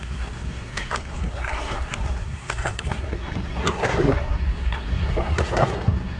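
Feet wading through shallow floodwater among grass: irregular sloshing and splashing steps.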